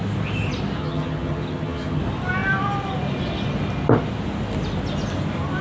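A cat meows once, a drawn-out call of under a second, and gives a short rising cry near the end. A single sharp knock just after three and a half seconds in is the loudest sound.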